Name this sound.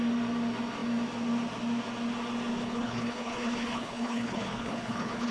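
CNC router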